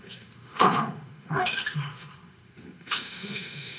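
A few light handling clicks and rustles, then about three seconds in, water starts running from a bathroom sink tap with a steady hiss.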